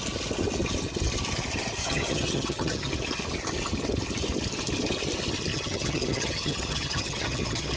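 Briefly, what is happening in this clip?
Water sloshing and splashing steadily, with a couple of light knocks.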